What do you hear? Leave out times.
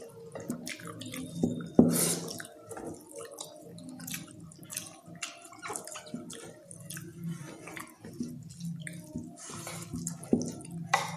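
Close-up eating by hand: wet chewing and small mouth clicks, with fingers mixing rice and curry on a metal plate.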